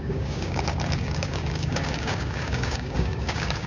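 Plastic anti-static bag crackling and crinkling in quick irregular clicks as a graphics card wrapped in it is handled and lifted out of its foam box insert.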